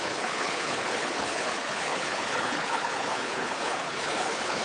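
Steady wash of water noise in a reverberant indoor swimming pool hall, as swimmers splash through the water doing front crawl.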